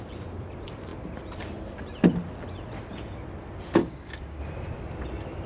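Two sharp knocks about a second and a half apart, with a few lighter clicks, from a canvas cover being worked loose from a small aluminium boat on its trailer. Birds chirp faintly behind.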